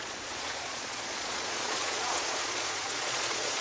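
Steady rushing of sea water washing against shoreline rocks below a seawall, growing a little louder about halfway through.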